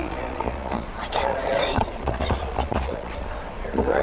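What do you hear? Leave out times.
Indistinct chatter of several people's voices, with scattered knocks and footfalls.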